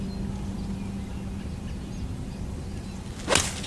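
A golf club striking the ball on a tee shot: a single sharp crack about three seconds in.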